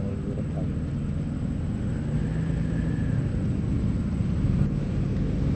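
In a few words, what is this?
engine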